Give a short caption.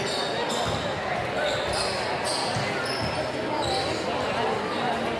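Basketball bouncing on a gym's hardwood floor, several separate bounces, over crowd chatter and voices echoing in the hall.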